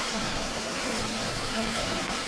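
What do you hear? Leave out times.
Fishing boat's engine running with a steady, even drone.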